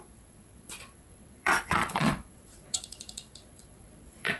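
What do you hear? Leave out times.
Small battery-powered toy stand mixer whirring steadily.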